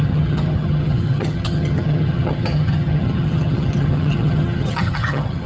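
A steady low hum fills the room, with scattered light clinks of a spoon and chopsticks against porcelain bowls and plates.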